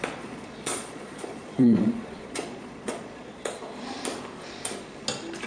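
Metal spoon clicking against a small jar as food is scooped out: light, irregular clicks, one or two a second.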